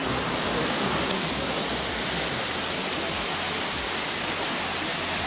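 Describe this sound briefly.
Steady rushing of a waterfall about 56 feet high, pouring into a deep pool.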